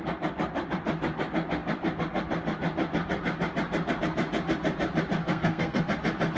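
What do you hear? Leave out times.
Exhaust beats of the 1873 Mason 0-6-4T steam locomotive Torch Lake, a fast, even chuffing that grows steadily louder as the engine approaches while being worked hard.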